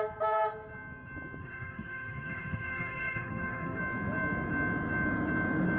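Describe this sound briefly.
Level crossing bells ringing steadily while a Tait 'Red Rattler' electric train approaches.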